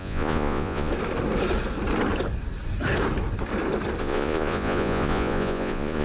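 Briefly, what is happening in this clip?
Mountain bike riding fast down a dirt trail: a steady rush of tyre and trail noise with wind buffeting the microphone, dipping briefly a few times.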